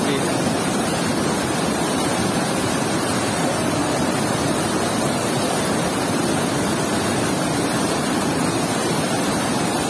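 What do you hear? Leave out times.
Water rushing out through a weir's sluice gate and churning into whitewater against a concrete pier: a loud, steady rushing noise.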